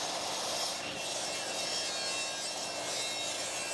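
Table saw ripping a southern yellow pine board to width, a steady cutting noise over the motor's hum.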